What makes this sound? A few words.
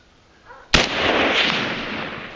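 gun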